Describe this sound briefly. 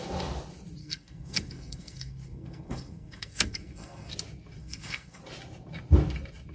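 Irregular metallic clicks, clinks and knocks of hand tools and loose parts being handled while unbolting an engine's cooling fan shroud and fan clutch.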